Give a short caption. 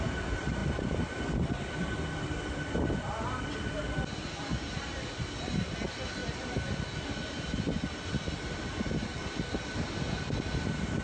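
MEMU electric local train in motion, heard from inside the coach: a rumble of wheels on the track with many small clacks, and a few high steady whines.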